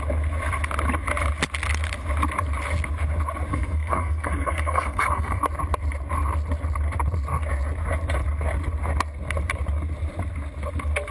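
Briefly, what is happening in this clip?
Wind buffeting the microphone with a steady low rumble over water rushing and spraying past the hull of a catamaran sailing at speed, with frequent small splashes.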